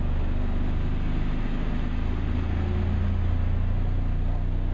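Two large car-audio subwoofers in a pickup's cab playing very loud, deep steady bass notes, with the pitch shifting slightly about two seconds in.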